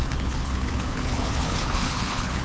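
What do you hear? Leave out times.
Steady wet-weather street noise: an even hiss of rain on wet pavement, with wind rumbling on the microphone.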